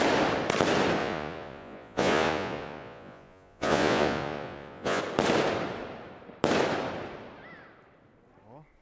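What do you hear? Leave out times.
A small Klasek Lumpic 9-shot, 20 mm firework battery firing.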